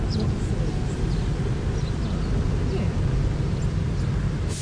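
Moving open-top tour bus: wind rumbling on the microphone over the bus's engine and road noise. A short burst of hiss starts near the end.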